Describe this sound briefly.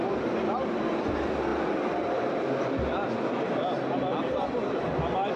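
Crowd babble: many voices talking at once in a steady, even murmur, with no single voice standing out.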